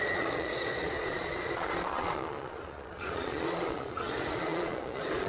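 A four-wheel-drive, shaft-driven electric RC car running over a floor, its motor and drivetrain giving a steady whine over tyre noise that rises and falls with the throttle. There is a sharp knock about two seconds in.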